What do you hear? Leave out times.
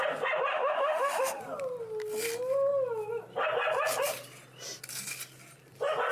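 A dog yelping and whining: a few short yelps.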